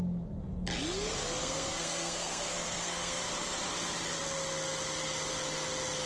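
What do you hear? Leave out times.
Low rumble with small clicks and knocks as a disc is changed on an angle grinder.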